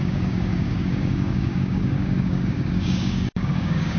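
Motorcycle engines running at low revs, a steady low engine note, with a brief dropout about three and a half seconds in.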